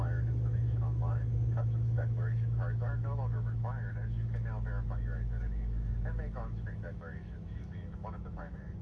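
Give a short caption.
Steady low drone of a taxiing jet airliner heard inside the cabin.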